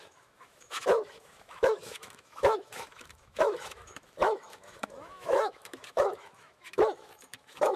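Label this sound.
dog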